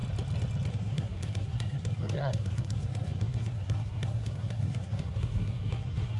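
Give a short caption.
Harley-Davidson Sportster 1200 Roadster's air-cooled V-twin coming off the throttle.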